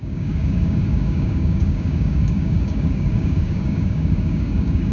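Jet engine and airframe rumble of a Boeing 737 heard from inside the passenger cabin while the plane is on the ground. It is loud and steady with a deep low end, and fades in over the first half second.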